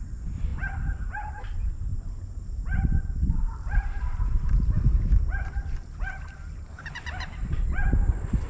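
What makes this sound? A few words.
animal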